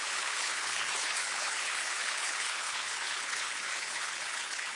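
Audience applauding steadily, the applause easing off slightly near the end.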